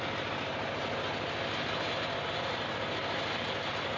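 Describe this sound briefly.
Homemade circular sawmill running steadily, a dense mechanical drone with a low engine hum.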